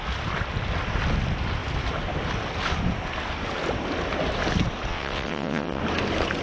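Wind buffeting the microphone over shallow surf washing across wet sand, a steady rushing noise. About six and a half seconds in it cuts off suddenly to a quieter, steady low rumble.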